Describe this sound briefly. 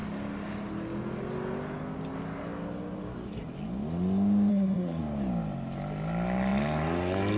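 Sports car engine accelerating hard from a standing start.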